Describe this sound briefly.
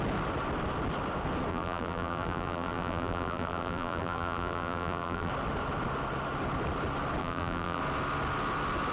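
Motorcycle riding at speed: the engine running under loud, steady wind noise on the microphone.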